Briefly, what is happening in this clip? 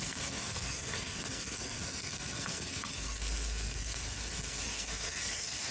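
Chicken grilling over a fire, sizzling with a steady hiss and scattered crackles and pops.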